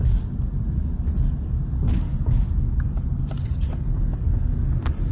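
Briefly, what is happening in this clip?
Car cabin noise while driving: a steady low engine and road rumble, with scattered light clicks and rattles.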